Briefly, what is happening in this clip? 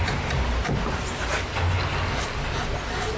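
Hand chisel paring cedar wood in a relief carving.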